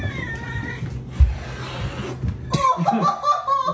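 Domestic cat meowing, a drawn-out wavering call at the start, with more wavering vocal sound from about two and a half seconds in.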